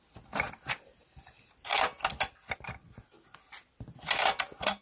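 Handling noise: scattered clicks, with two short bursts of clattering and rattling about two seconds in and again about four to five seconds in.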